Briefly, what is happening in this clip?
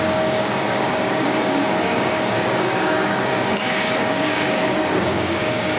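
Steady running of a Kirow railway crane and its work train: a constant low hum with several steady tones, and a high whine that slowly wavers up and down in pitch.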